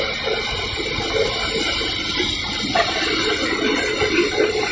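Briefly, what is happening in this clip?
Dragline excavator machinery running at a distance: a steady mechanical hum with a faint high whine.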